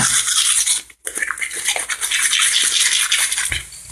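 Toothbrush scrubbing against teeth in quick, uneven strokes, with a brief pause about a second in.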